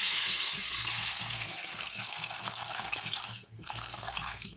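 A stream of water poured into a kadai of frying masala, paneer and potatoes for the gravy, running steadily with a short break about three and a half seconds in and stopping just before the end.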